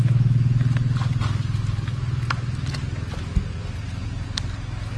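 An engine running nearby with a steady low hum that slowly fades from about two seconds in, over scattered light ticks and scrapes of a paintbrush working cement slurry onto a mould; one soft thump a little past the middle.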